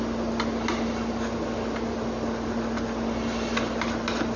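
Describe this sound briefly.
A wire whisk stirring melted chocolate and cream in a metal mixing bowl, giving faint, irregular light clicks as it taps the bowl's side. A steady low hum runs underneath.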